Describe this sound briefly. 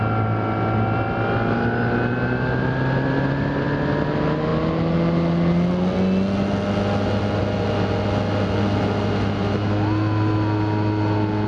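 Brushless electric motor (HeadsUpRC 4248-800) and 13x6.5 APC propeller of an RC scale plane, heard close up from on board in flight. It runs as a steady whine over a propeller drone.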